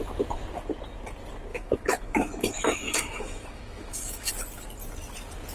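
Close-up eating sounds of fish noodle soup: a sip from a spoon, then soft chewing with wet mouth clicks and smacks, bunched about one and a half to two and a half seconds in.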